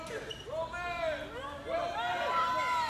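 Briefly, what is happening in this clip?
Several people shouting and calling out in high, raised voices.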